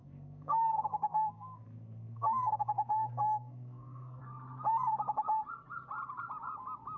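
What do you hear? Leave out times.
Zebra dove (perkutut) of the 'Majapahit' type singing.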